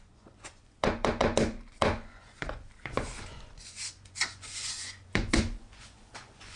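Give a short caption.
Ladle stirring and scraping through dry flour in a red plastic mixing bowl.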